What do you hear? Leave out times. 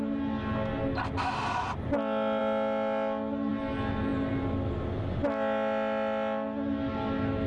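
Towboat's horn sounding three blasts.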